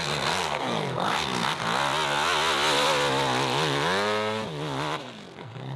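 Dirt bike engine revving hard under load as it climbs a steep hill, its pitch surging up and down with the throttle. About four seconds in the revs climb sharply, then the engine note cuts off suddenly about a second later.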